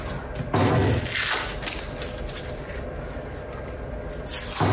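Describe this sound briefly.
Electric random orbital sander running steadily with a constant hum as it sands the wooden pickaxe handle.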